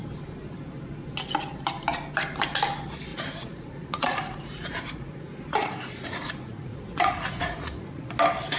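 Metal spoon scraping and clinking against an emptied tin can of condensed milk and the rim of a stainless steel pot, scraping out the last of the milk. Irregular clusters of short knocks and scrapes start about a second in.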